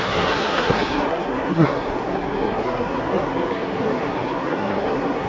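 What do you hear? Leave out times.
Steady rushing of a fast mountain river over rocks.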